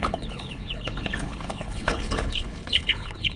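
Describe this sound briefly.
Chickens clucking with many short calls throughout.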